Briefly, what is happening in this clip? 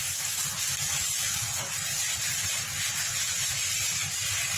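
Wet squelching and rubbing of a plastic-gloved hand kneading sliced chicken breast in a wet marinade in a metal tray, a steady run of small squishes and clicks.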